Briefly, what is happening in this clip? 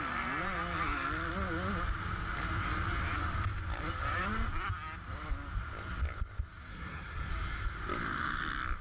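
2009 Yamaha YZ125's two-stroke single-cylinder engine being ridden hard, its pitch climbing and dropping again and again as the throttle is opened and closed.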